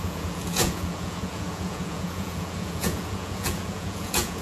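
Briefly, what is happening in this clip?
Kitchen knife chopping on a cutting board.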